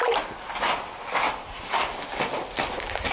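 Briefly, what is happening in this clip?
Footsteps wading through a shallow pool of water, splashing in several loud spells.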